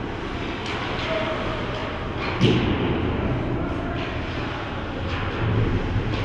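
Ice rink ambience during a hockey game: a steady din of play from the far end with distant voices, and one sharp knock about two and a half seconds in.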